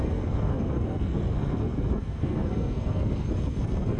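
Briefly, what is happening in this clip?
Motorcycle ride heard from the rider's own bike: the KTM Duke 390's single-cylinder engine running under way under heavy wind rumble on the camera microphone.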